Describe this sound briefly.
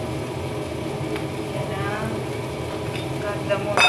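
Food frying in a pan on a gas stove while being stirred, with scattered taps and scrapes of the utensil against the pan over a steady sizzle.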